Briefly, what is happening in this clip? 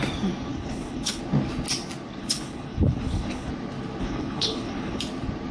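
Snow crab legs being eaten close to the microphone: a handful of sharp, scattered cracks and clicks from the shell and wet mouth smacking and sucking.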